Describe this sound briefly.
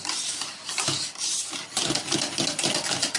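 Metal balloon whisk beating thick pastry cream in a stainless steel saucepan.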